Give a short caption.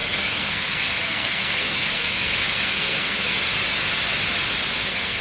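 Steam locomotive letting off steam: a steady, loud hiss.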